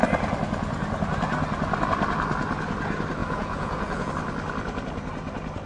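Bell UH-1 'Huey' helicopter, its two-bladed main rotor beating in a rapid, even rhythm over the turbine's running noise, gradually growing fainter.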